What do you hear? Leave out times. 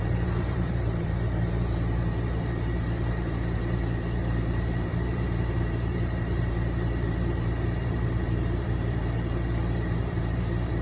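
Steady low rumbling hum of background machinery.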